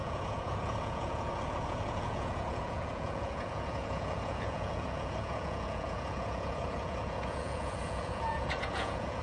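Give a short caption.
Caterpillar C15 Acert inline-six diesel of a 2007 Kenworth W900 log truck running as the truck is driven slowly.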